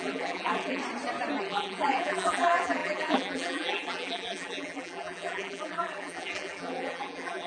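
Many overlapping voices of children and women chattering at once, with no single speaker standing out.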